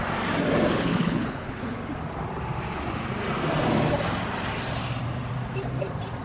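Two vehicles passing one after another, each a swell of noise that rises and fades, the first peaking about half a second in and the second around three and a half seconds in, over a faint steady low hum.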